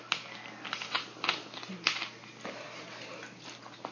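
Irregular clicks and taps, a few a second, from fingers handling the recording phone close to its microphone. The clicks are sharper in the first half and weaker later.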